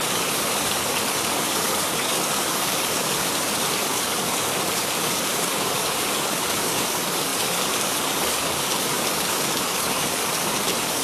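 Heavy rain falling steadily, a dense even hiss of many drops hitting surfaces.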